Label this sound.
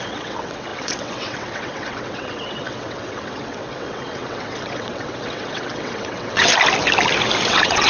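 river water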